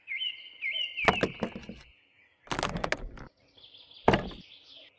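Small plastic toy picket fence being set down and pressed into place, making clusters of sharp clicks about a second in, near the middle and once more later, with birds chirping high and repeatedly throughout.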